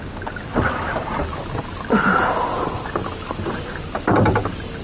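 Water lapping against the hull of a small aluminium boat, with scattered short knocks and handling noises, the two loudest near the end.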